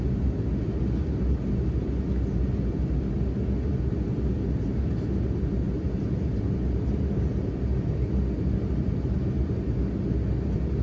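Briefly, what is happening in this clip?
Steady cabin noise inside an Embraer E190 jet airliner descending on approach: a low rumble of airflow and the General Electric CF34 turbofan engines.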